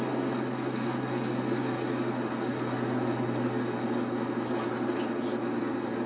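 Steady rumbling roar of a Delta IV Heavy rocket's RS-68 engines just after liftoff, heard through the launch broadcast audio.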